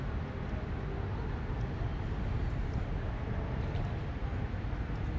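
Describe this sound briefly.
Steady low rumble of a vehicle heard from inside, even throughout with no distinct events.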